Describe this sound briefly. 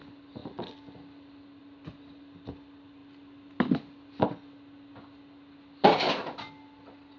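Kitchen handling noises: a series of knocks and clatters of things being moved and set down.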